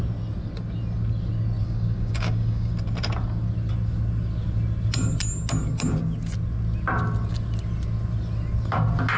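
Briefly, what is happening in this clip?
Scattered clicks and knocks over a faint low hum.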